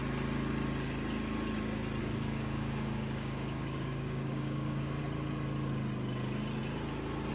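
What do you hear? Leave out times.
Riding lawn tractor's engine running steadily, its pitch shifting slightly a few times.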